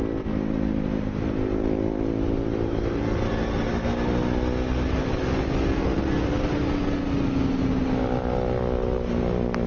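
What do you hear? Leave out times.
Motorcycle engine running steadily while riding, over a constant rush of road noise.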